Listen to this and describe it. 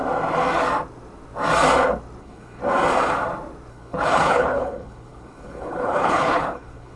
Sound effects > Objects / House appliances
FOODGware-Blue Snowball Microphone Pint Glass, Sliding, Bar Nicholas Judy TDC
A pint bar glass sliding.